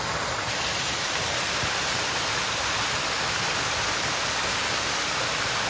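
Small waterfall cascading over rocks into a stream: a steady rush of falling water.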